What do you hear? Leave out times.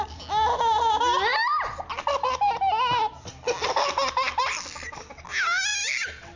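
Baby laughing in several bouts of high, pulsing giggles, with short breaks between bouts.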